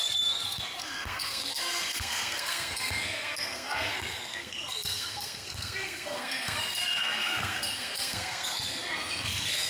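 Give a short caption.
Indoor basketball game: a ball bouncing on a hardwood court amid the chatter of players and spectators, echoing in a large hall, with a few short high squeaks.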